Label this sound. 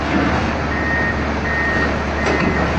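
excavator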